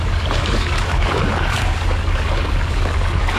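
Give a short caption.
Seawater sloshing and splashing against a rock shoreline over a steady low rumble.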